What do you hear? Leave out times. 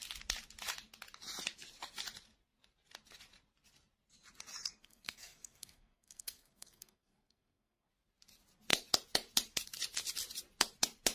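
A plastic candy wrapper being torn and crinkled by hand, coming in crackly bursts with clicks between them.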